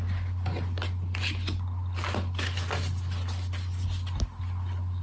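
A deck of tarot cards shuffled by hand, soft scattered ticks and brushes of card on card, with one sharper click about four and a half seconds in, over a steady low hum.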